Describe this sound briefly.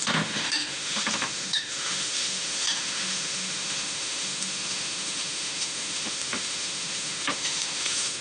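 Metal spatula and spoon clinking and scraping against a stainless steel frying pan over a faint sizzle of frying egg.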